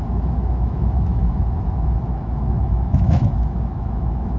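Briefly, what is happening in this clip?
Steady low rumble of a 2013 Dodge Dart with the 1.4-litre turbocharged four-cylinder, engine and road noise heard from inside the cabin while driving.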